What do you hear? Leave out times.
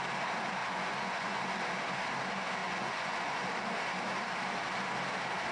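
Steady running noise of a train at speed, heard from the front of the train: wheels on the rails with a steady low hum underneath and no rail-joint clicks.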